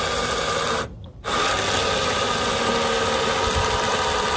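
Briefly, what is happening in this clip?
Electric wing-mirror adjustment motor running with a steady whirr, just mended by plastic-welding its mount.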